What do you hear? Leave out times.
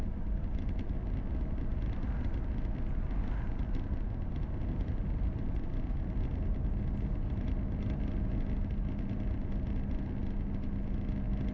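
A vehicle cruising on an open highway: steady engine and road noise.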